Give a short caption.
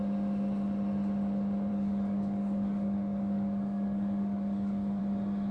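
Class 319 electric multiple unit heard from inside the passenger saloon while running. A strong steady low hum sits under several fainter whining tones that climb slowly in pitch as the train gathers speed, over a continuous rumble from the running gear on the track.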